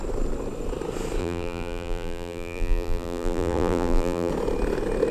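Electric skateboard rolling fast over bumpy pavement, a dense, steady rumble with wind buffeting the microphone.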